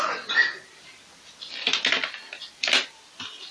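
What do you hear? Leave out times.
Irregular clicks of a computer mouse and keyboard keys, with a few short stretches of rustling noise.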